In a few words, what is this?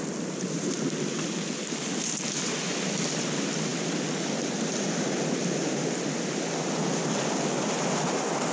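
ocean waves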